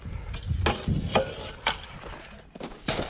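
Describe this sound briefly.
Boots crunching on packed snow while a snow shovel is picked up and handled: a scatter of irregular crunches, scrapes and knocks.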